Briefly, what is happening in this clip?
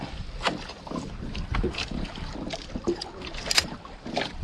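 Water lapping and slapping against a small outrigger boat's hull, with wind on the microphone and scattered sharp clicks and knocks.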